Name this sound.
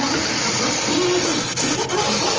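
pressurised jet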